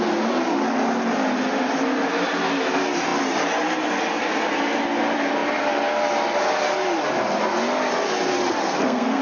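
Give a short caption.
Several 410 sprint cars' 410 cubic-inch V8 engines running hard on a dirt oval. Their pitch rises and falls again and again as the cars lap the track, with several engines overlapping.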